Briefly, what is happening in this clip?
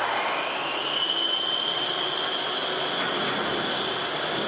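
Electric power tool motor: two short bursts.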